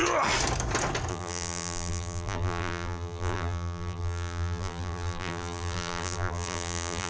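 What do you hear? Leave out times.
Knocks, clunks and scrapes of a Murray snowblower's engine and drive assembly being shifted backwards by hand on a metal lift table.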